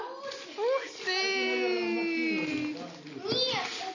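Children's wordless voices. Through the middle, one child holds a long drawn-out vocal sound for about a second and a half, slowly falling in pitch, with shorter gliding calls before and after it.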